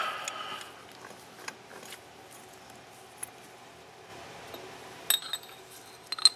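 A short scraping rustle of handling at the start, then scattered light taps, and near the end a run of bright metallic clicks and clinks as a steel wrist pin and a two-stroke piston are handled and fitted together.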